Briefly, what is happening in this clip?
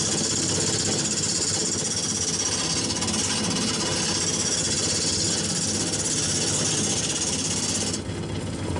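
Wood lathe spinning a large wooden blank while a hand-held turning tool cuts it, a steady rough shearing hiss of the cut over the lathe motor's hum. The cutting noise drops out briefly a few times as the tool comes off the wood, leaving the motor running.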